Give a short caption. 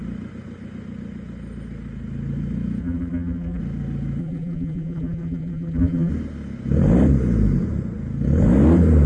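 Opel Astra J GTC's remapped 1.7 CDTI four-cylinder turbodiesel, with its particulate filter and rear silencer removed, heard at the tailpipe.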